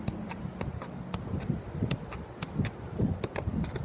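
A soccer ball being juggled, with a run of dull thuds as it bounces off the feet and thighs, the touches coming thicker in the second half.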